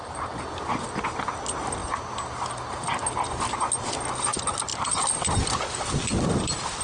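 Dogs moving about, with a scatter of irregular clicks and taps and a brief low rumble about five and a half seconds in.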